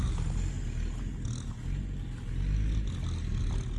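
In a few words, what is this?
tractor engine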